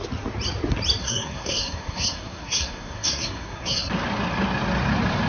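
A small bird chirping again and again, short high chirps about two a second. About three and a half seconds in, the chirping stops and a steady, even background noise takes over.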